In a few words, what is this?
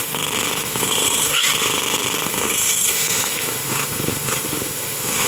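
cat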